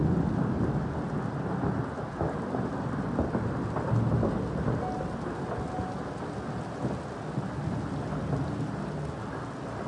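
Heavy rain mixed with small hailstones pouring down: a steady dense hiss with many scattered sharp ticks of pellets striking surfaces.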